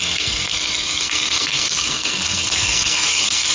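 Salmon fillets sizzling on an oiled ridged grill plate, a steady hiss, with scattered light clicks and taps as the pieces are turned with a wooden spatula.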